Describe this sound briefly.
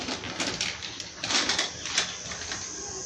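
Plastic packaging crinkling and rustling in the hands, with small hard clicks and taps, as the parts of a steel-tube wardrobe are unwrapped and handled.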